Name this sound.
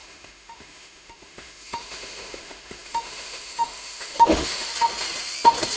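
patient monitor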